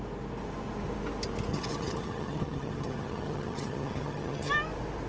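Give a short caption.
Domestic cat meowing inside a slowly moving car.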